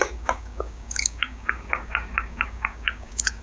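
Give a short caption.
Dry mouth sounds.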